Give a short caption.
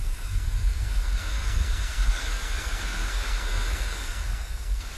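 Wind buffeting the microphone: a steady low rumble under a constant hiss, with a faint even whine.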